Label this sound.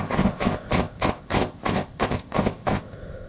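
hairbrush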